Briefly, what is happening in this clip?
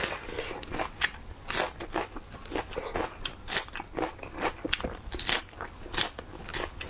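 Close-miked crunching and chewing of crisp raw bitter melon slices: many sharp, crackly bites and chews in quick, irregular succession.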